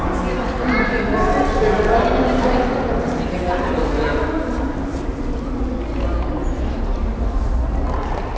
Blvrd Jose María Morelos, Granjas el Palote, León, Gto., Mexico - Agencia de carros BMW Euromotors León.
Car agency BMW Euromotors León.
I made this recording on april 23rd, 2022, at 2:22 p.m.
I used a Tascam DR-05X with its built-in microphones and a Tascam WS-11 windshield.
Original Recording:
Type: Stereo
Esta grabación la hice el 23 de abril de 2022 a las 14:22 horas.
23 April 2022, 14:22